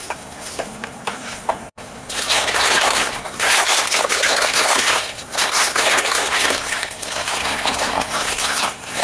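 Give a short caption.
Water splashing and sloshing as cabbage leaves are washed by hand in a stainless steel bowl.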